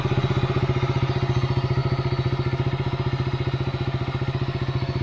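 KTM Duke 200's single-cylinder four-stroke engine idling steadily, with an even, rapid pulse of firing strokes.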